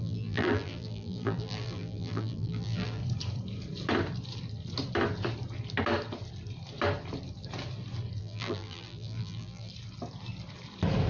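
Wooden spatula stirring shrimp through thick sauce in a nonstick frying pan: wet stirring and scraping sounds with sharp knocks of the spatula against the pan every second or so, over a steady low hum. About a second before the end, a louder steady sound cuts in abruptly.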